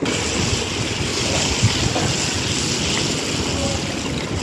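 Wind rumbling on the microphone under a steady hiss of rain on a wet street. The hiss sets in suddenly just after the start.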